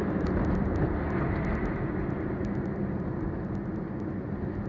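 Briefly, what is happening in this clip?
Car driving noise heard from a dashcam inside the car: a steady rumble of engine and tyres on a snowy road, with faint scattered ticks.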